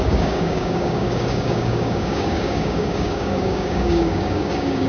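Inside a moving city transit bus: the steady rumble of the engine and the road, with a few light rattles. Near the end a drivetrain whine falls in pitch.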